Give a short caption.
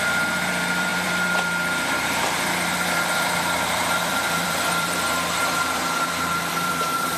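A Class 158 diesel multiple unit runs past with engine drone, a steady whine and wheel-on-rail noise, fading away as it draws off down the line.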